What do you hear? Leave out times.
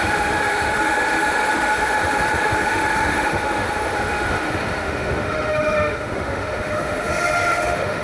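Electric mountainboard's motors whining as it is ridden, the whine slowly sinking and rising in pitch with speed, over a steady rumble of the wheels rolling.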